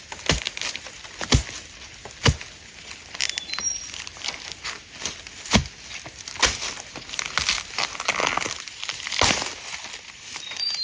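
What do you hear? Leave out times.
Bamboo shoots being broken and torn by hand.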